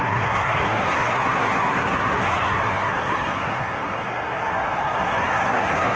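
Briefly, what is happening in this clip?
Outdoor background noise.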